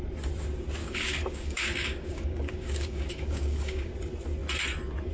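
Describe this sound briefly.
Damp cloth diapers being pulled out of a Maytag Bravos XL top-loading washer's stainless drum after the wash cycle: a handful of brief rustles and knocks against the drum over a steady low hum.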